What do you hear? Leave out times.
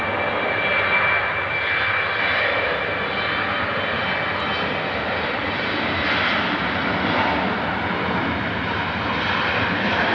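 General Electric CF34 turbofan engines of an Embraer E195 airliner running as it moves along the runway, a steady jet noise.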